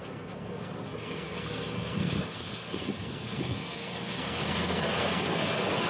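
Vintage diesel railbus approaching and passing close, its underfloor engine drone and wheel-on-rail noise growing steadily louder.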